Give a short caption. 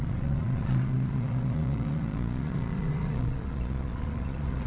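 Car engine heard from inside the cabin, pulling at part throttle with its pitch rising.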